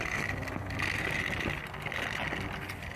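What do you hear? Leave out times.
Small plastic wheels of a child's three-wheeled kick scooter rolling over asphalt in uneven pushes.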